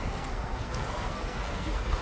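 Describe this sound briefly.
Sea waves washing steadily onto a shore, with wind rumbling on the microphone.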